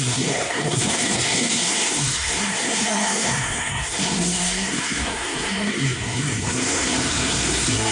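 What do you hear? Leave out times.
Water running steadily from a salon shampoo sink's hand-held spray hose, splashing through wet hair into the basin as the shampoo is rinsed out.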